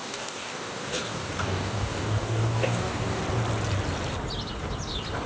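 Minced-meat and tomato sauce sizzling and bubbling in oil in a wide sadj pan over a wood fire, with scattered small pops. Birds chirp near the end.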